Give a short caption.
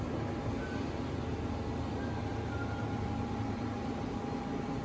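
Steady hum and noise of industrial machinery running in a factory hall, with a faint steady high whine above it.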